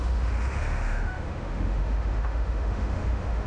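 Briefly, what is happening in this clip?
Steady low rumble of city traffic.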